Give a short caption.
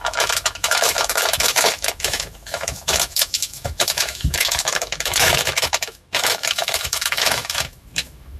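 Thin plastic packaging crinkling and crackling as a small postal packet is torn open by hand.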